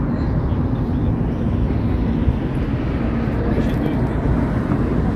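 A steady low rumbling outdoor noise with faint, indistinct voices in the background.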